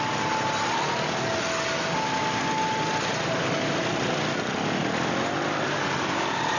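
Dense motor-scooter and car traffic running across a railway level crossing, a steady engine drone. Over it the crossing's warning alarm sounds an alternating two-note tone, about a second per note, fading out after about four seconds with one faint note near the end.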